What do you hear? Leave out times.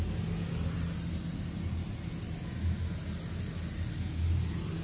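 Electric inflatable blower running steadily: a loud fan hum with a rush of air.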